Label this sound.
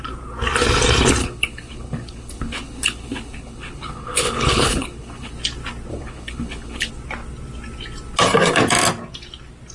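noodle slurping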